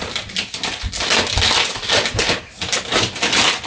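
Wrapping paper crinkling and rustling as a present is unwrapped by hand, in irregular crackly bursts that get busier about a second in.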